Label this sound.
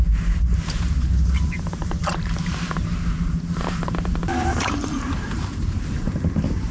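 kayak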